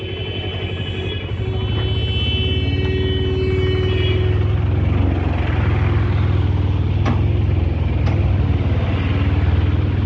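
Auto-rickshaw's small engine running as it drives along, a deep steady rumble with passing road traffic alongside. A high steady tone sounds over it at first and fades out about three and a half seconds in.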